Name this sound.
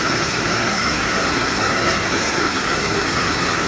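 air hiss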